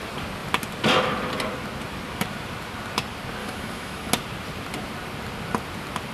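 Wood fire crackling in a stainless-steel fire pit, with scattered sharp pops. About half a second in, a small metal kettle is set down on the fire's steel grill grate with a brief clank and scrape, the loudest sound here.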